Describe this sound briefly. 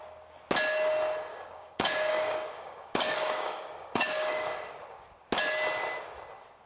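Gunfire on steel targets.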